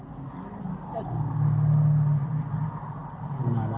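A car's engine passing close through the intersection, swelling to its loudest about two seconds in and then fading, with brief low voices.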